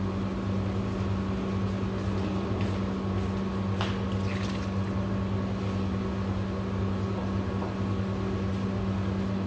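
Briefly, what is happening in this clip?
A steady low machine hum with an unchanging pitch, with a few faint light clicks on top.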